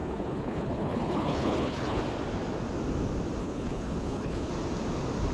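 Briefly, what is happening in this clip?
Ocean surf breaking and washing up a sandy beach, the roar of the water swelling and easing several times.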